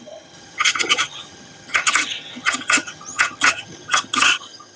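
Kitchen knife chopping carrots on a wooden cutting board: about a dozen sharp, uneven chops, starting about a second in and stopping a little before the end.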